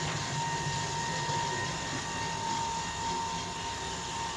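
Popcorn machine running during a test: a steady rushing hiss with a thin, steady high whine and a low hum underneath.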